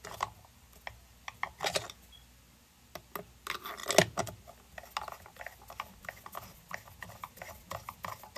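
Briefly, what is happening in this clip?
Hand-tightening a chainsaw's cylinder screws with a Torx driver.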